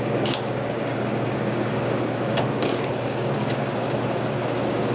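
Steady hum of an electric motor running in a machine shop, with a few light metallic clicks from tools being handled at a milling machine's spindle.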